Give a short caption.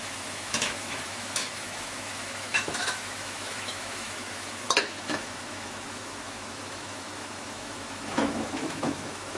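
Daikon radish slices sizzling steadily in oil in a frying pan, with chopsticks clicking against the slices and pan now and then, most often past the two-thirds mark.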